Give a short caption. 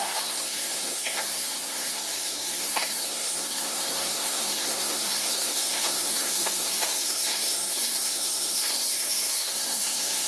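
Wood-Mizer LT15 portable band sawmill, driven by an electric motor, sawing through a squared timber log.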